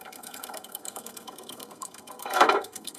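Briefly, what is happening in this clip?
Fast, rattling metallic clicking, with several sharp louder clanks, as a painted VW Beetle floor pan is tilted on its straps on an engine hoist.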